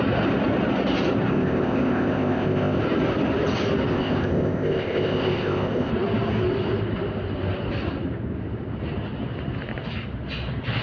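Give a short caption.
LVS-86K articulated tram running along its track, heard through an open window vent.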